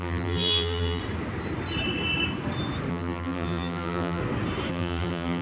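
Road traffic heard from a moving scooter: a steady rush of engine and tyre noise, with a couple of short high-pitched tones about a half and one and a half seconds in.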